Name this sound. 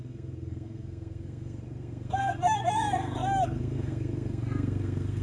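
rooster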